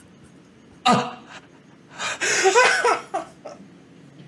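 Hearty laughter: a sudden burst about a second in, then a longer stretch of laughing from about two to three and a half seconds in.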